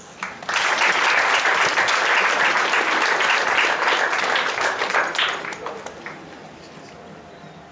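Audience applauding: dense clapping that starts about half a second in and dies away after about five seconds.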